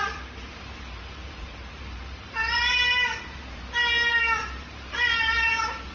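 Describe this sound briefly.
Domestic cat meowing repeatedly, seven drawn-out meows.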